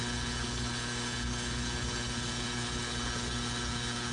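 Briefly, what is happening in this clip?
Steady electrical hum with a ladder of even overtones from an M59 magnetic metal halide ballast running a 360-watt high pressure sodium retrofit lamp while it warms up, with a few faint ticks.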